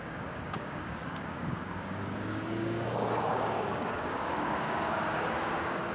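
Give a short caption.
Boeing 747-400 airliner on short final approach.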